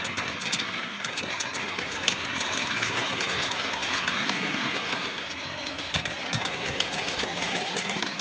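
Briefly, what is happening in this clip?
OO gauge model freight train running on the track.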